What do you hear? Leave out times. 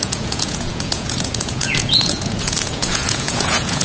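Wood campfire crackling, with many sharp irregular pops and snaps.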